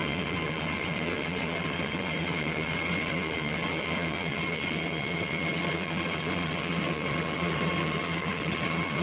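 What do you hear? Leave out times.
SANY truck-mounted concrete boom pump running.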